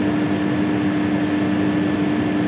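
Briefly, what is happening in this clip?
Steady machine hum with a constant low tone and a few fainter higher tones.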